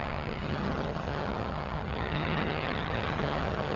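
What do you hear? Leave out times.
Small waves washing onto a pebble beach.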